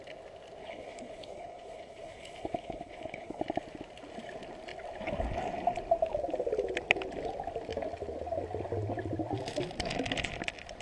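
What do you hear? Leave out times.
Underwater sound through a camera held below the surface: muffled swishing and gurgling water with a steady low hum.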